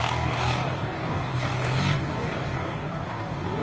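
T-55 tank's V12 diesel engine running as the tank drives across a sandy field, a steady low drone under a broad rushing noise that swells at the start and again near the end.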